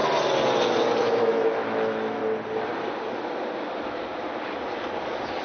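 NASCAR Cup stock car's V8 engine at racing speed, its note falling steadily in pitch over about three seconds as it goes by, then fading into steady track noise.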